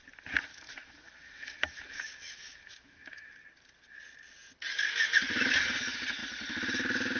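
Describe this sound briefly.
Yamaha XTZ660 Ténéré motorcycle's single-cylinder engine.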